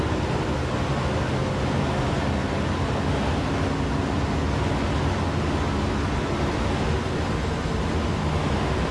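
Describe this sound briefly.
A hypercar accelerating flat out from a standstill towards 400 km/h.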